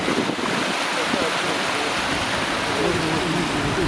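Water rushing steadily through a breach washed out in an earthen pond dam: the dam is leaking and the pond is draining through the gap.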